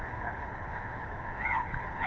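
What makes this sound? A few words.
birds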